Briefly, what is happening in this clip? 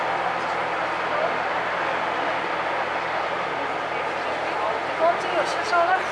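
Indistinct chatter of many voices overlapping in a steady murmur, with no single clear speaker.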